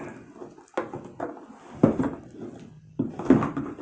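A cardboard board-game box being opened and handled: a few short knocks and rustles as the lid comes off and the box shifts.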